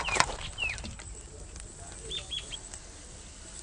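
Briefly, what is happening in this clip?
Two sharp clatters as fried chicken drumsticks are tipped from a wire skimmer onto a clay dish, with birds chirping in short falling calls. Hot oil sizzles faintly in the karahi.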